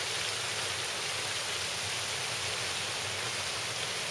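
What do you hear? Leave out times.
Small waterfall: stream water spilling over a low ledge and splashing into the pool below. It is a steady, fairly loud rushing that does not change.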